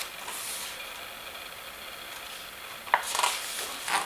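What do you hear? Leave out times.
Paper pages of a hardcover photo book being turned by hand.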